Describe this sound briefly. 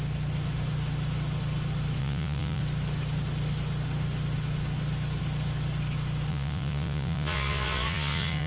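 Lucas swing-blade sawmill's petrol engine and circular saw running as the blade cuts along a blackbutt log.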